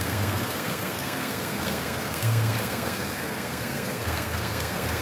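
Small shrimp sizzling in a frying pan with a steady, even hiss, stirred with a spoon, with a few faint ticks.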